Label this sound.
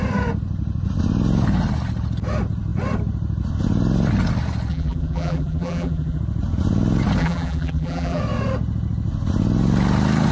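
ATV engine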